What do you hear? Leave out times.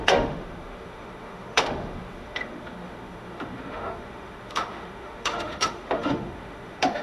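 Hammer striking a steel cold chisel set in the hacksaw slot of a soldered copper pipe joint held in a bench vise, pounding to split the fitting and peel it back to expose the solder. Sharp metallic blows come in irregular bunches of several quick strikes with short pauses between.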